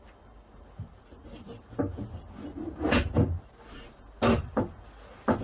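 Wooden knocks and bumps as the panels of a furniture-board overhead cabinet carcass are handled and fitted. There are several separate knocks, the loudest about three and four and a half seconds in.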